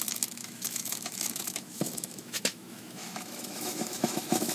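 Expanded clay pebbles (hydroton) clicking and rattling against each other and the plastic net pot as they are poured in and settled by hand: a scatter of small light clicks, with two sharper clicks a little after two seconds in.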